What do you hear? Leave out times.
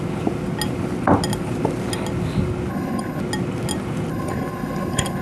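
Hands tossing buttered breadcrumbs in a glass bowl: faint, scattered clicks of fingers against the glass.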